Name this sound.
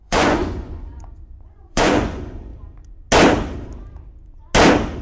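pistol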